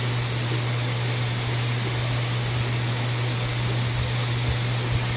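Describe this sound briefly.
Steady hiss with a low hum underneath, unchanging throughout.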